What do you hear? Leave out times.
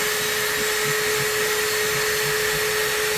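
Ryobi 18V ONE+ cordless hand vacuum running with its crevice tool on car carpet: a steady motor whine at one even pitch.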